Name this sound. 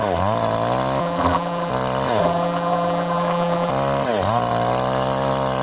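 chainsaw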